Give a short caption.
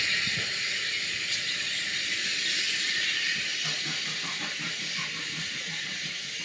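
Small steam tank engine (0-4-0 saddle tank Henry Ellison) hissing steam as it draws away, the hiss slowly fading.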